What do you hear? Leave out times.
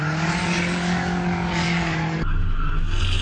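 Turbocharged single-cam Nissan 240SX (S13) drift car sliding.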